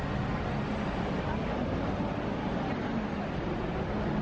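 Busy city street traffic: double-decker buses, a lorry and cars running past with a low engine hum and steady road noise, with indistinct voices of passers-by.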